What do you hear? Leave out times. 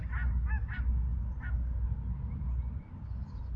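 Waterfowl calling from a group of swans, cygnets and ducks on the water.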